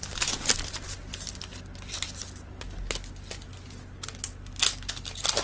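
Plastic being handled, rustling and crinkling in an irregular run of crackles, with a few sharper snaps about five seconds in.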